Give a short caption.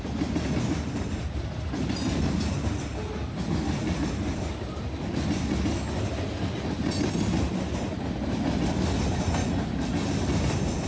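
Freight cars (covered hoppers, boxcars, autoracks and tank cars) rolling past close by: a steady rumble of steel wheels on rail.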